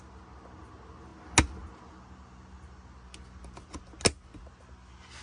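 Two sharp plastic clicks, about two and a half seconds apart, with a few lighter ticks just before the second, as a hand works the plastic cover of a child-seat top-tether anchor on a rear seat back. A low steady hum runs underneath.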